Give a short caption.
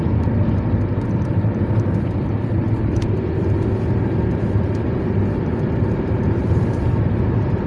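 Car cruising along a highway, heard from inside the cabin.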